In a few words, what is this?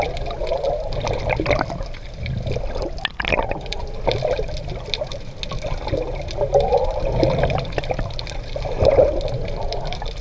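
water splashing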